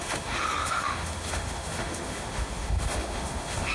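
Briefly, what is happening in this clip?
A cat meowing.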